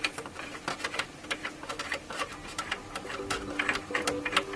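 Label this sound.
dripping water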